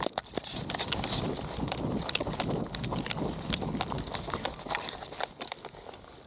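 Running footsteps crunching on dry stony ground, with gear and rifle rattling at each stride and wind rumbling on the microphone; the footfalls grow fainter near the end.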